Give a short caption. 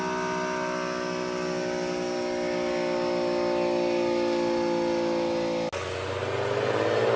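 Porsche 911 GT3 (992) flat-six pulling hard on a chassis dyno, its pitch climbing slowly through each gear and dropping sharply at each upshift, several times.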